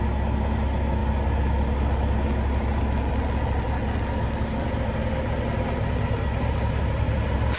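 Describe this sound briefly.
Peterbilt 389 semi truck's diesel engine idling steadily.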